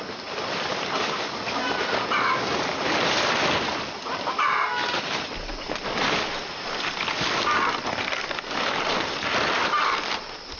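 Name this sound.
palm leaves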